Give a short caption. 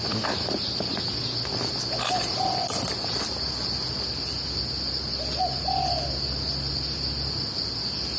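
Forest insects keep up a steady high-pitched drone.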